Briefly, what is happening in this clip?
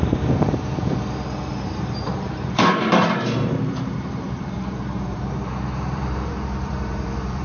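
Diesel engine of heavy equipment running steadily.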